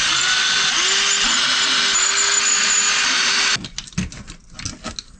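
Cordless electric screwdriver whirring in about six short bursts over roughly four seconds as it backs screws out of a 1/10-scale RC crawler's front chassis, each burst starting with a rising pitch. Then small clicks of plastic parts being handled, and the screwdriver whirs briefly again at the very end.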